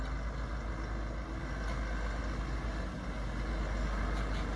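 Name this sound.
rumble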